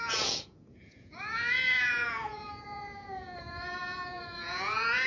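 Two domestic cats yowling at each other in a fight standoff. A drawn-out yowl ends just after the start, followed by a short hiss. Then comes a long, wavering yowl from about a second in that rises in pitch near the end.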